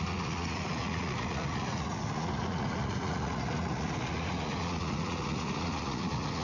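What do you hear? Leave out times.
Malkit combine harvester running steadily while cutting wheat: engine and threshing machinery.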